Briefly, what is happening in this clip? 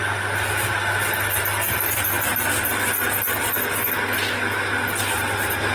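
Steady mechanical hum with small scattered clicks and taps of a knife and kitchen utensils on the counter, as ginger is cut.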